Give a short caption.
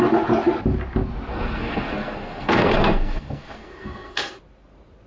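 Toilet flushing.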